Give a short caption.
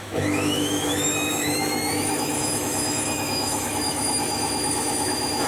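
Candy washing machine's motor spinning the drum up during its Smart Check Up diagnostic test.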